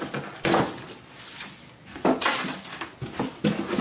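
Hands rummaging in a cardboard shipping box, cardboard and packaging rustling and scraping, with two sharper knocks, one under a second in and one just past two seconds.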